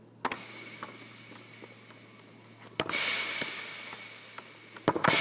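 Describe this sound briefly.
Football being kicked in a street game of one-touch against a wall.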